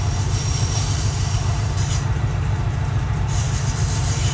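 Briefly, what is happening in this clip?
Belt grinder running, with long stretches of hissing grind each time a piece of the metal colander is pressed to the belt, broken by quieter gaps.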